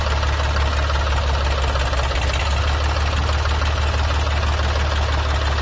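Ford 3600 tractor engine idling steadily, with an even low running note.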